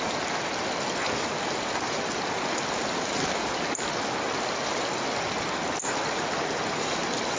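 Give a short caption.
Steady rush of flowing water.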